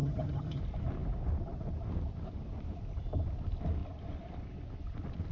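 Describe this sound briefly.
Wind and choppy lake water rushing and splashing along a canoe's hull as it is paddled through waves, with wind buffeting the microphone and the water noise rising and falling in repeated surges.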